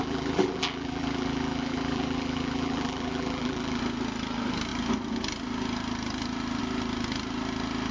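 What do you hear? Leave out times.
Small petrol engine of a four-wheel-drive power barrow running steadily under load.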